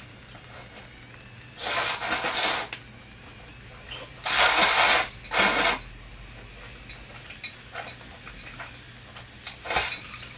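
A person eating hot udon and fish cake close to the microphone: four airy mouth sounds, each about a second or shorter, over a low steady hum.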